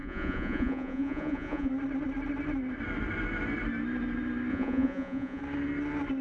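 Rallycross car's engine heard from inside the cockpit, running hard at high revs under a haze of tyre and road noise. The pitch holds high, breaks off briefly about three seconds in, then comes back lower and climbs steadily until it drops again near the end.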